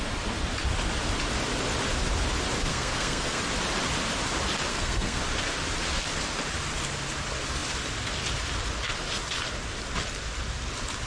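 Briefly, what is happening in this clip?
Steady outdoor wind noise with rustling foliage.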